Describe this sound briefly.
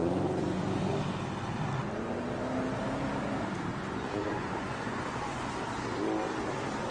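Modified cars' engines revving and accelerating as the cars drive past one after another, the pitch rising and falling with each car.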